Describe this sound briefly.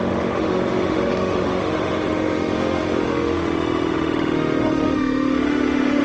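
KTM 350 EXC dirt bike's single-cylinder four-stroke engine running under way on a gravel road.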